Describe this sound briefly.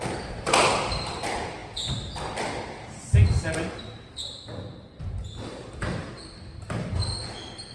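Squash ball being struck back and forth in a rally: sharp, irregular racket hits and wall impacts, echoing in the walled court.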